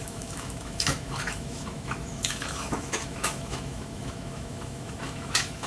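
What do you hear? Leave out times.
Wooden chopsticks clicking and scraping against ceramic plates and bowls, with wet chewing sounds of someone eating. A faint steady hum runs underneath.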